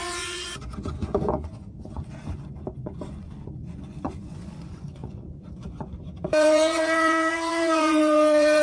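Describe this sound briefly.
Small hand-held rotary tool with a sanding drum grinding balsa wood, a steady high whine.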